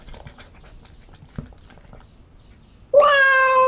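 A domestic cat gives one loud, steady meow just under a second long, about three seconds in. Before it come faint clicking chewing sounds as the cat eats small whole raw fish.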